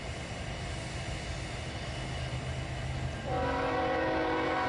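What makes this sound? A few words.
train horn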